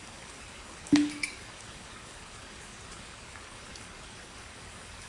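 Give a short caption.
Water drops pattering on crumpled plastic wrap, a faint sparse rain-like ticking.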